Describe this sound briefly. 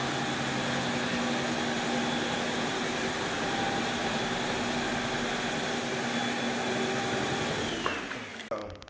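A motorised floor-scrubbing machine running on a wet hardwood floor, giving a loud, steady motor whine and hum.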